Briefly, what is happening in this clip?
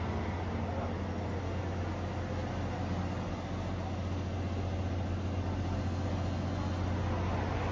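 Heavy truck engine running steadily, a constant low drone, with faint voices in the background.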